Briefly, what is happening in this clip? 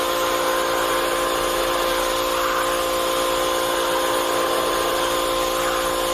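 Pressure washer running and blasting a high-pressure water jet onto a rusty metal plate. The spray makes a steady hiss over a constant whine from the machine.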